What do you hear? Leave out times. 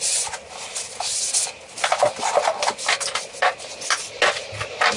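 Hand rubbing on a box elder wood bowl.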